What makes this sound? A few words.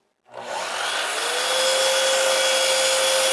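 miter saw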